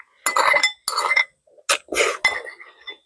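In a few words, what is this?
dishes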